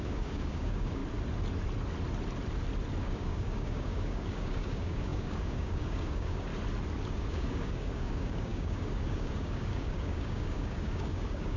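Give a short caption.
Steady rush of flowing river water, with wind rumbling on the microphone.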